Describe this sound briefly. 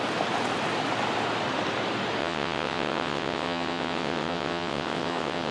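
Steady rush of falling water from waterfalls cascading down a rock cliff.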